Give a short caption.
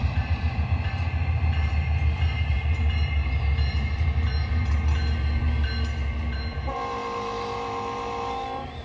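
Onboard sound system of an MTH HO-scale BNSF SD70ACE model locomotive playing a diesel prime mover's steady throbbing rumble.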